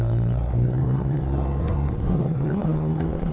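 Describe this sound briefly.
Renault Mégane R26.R's turbocharged four-cylinder engine heard from inside the cabin as the car is driven on track.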